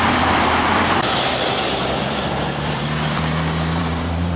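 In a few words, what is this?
river water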